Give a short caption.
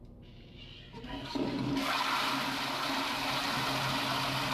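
High-powered Eljer toilet flushing, very loud.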